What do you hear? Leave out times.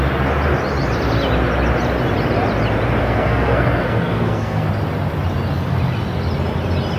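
Outdoor background.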